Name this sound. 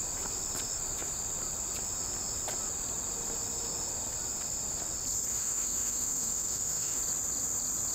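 insect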